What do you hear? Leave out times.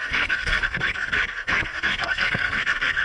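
Dog panting rapidly and steadily right at the microphone, the camera strapped to its own muzzle, with a few scattered knocks.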